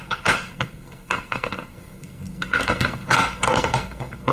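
Hard plastic toy track pieces and toy vehicles clicking and clacking against each other in scattered knocks, with a quick run of clacks a little past the middle.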